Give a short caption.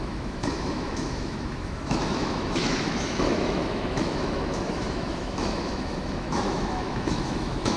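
A steady low rumble.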